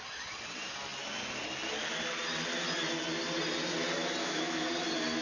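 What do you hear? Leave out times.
Waterproof quadcopter's electric motors and propellers whirring at takeoff.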